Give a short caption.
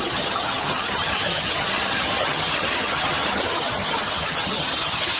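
2 kW IPG fiber laser cutting machine cutting 5 mm stainless steel plate: a loud, steady hiss of assist gas from the cutting head.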